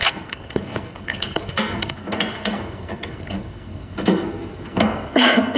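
Scattered clicks and knocks from handling a hotel room door's lock and handle while trying to get it open, with louder clattering about four seconds in and twice more near the end.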